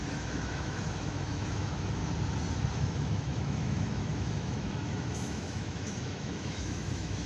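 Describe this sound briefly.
Freight train of tank cars, gondolas and hoppers rolling past a grade crossing: a steady low rumble of wheels on rails, heard from inside a stopped car.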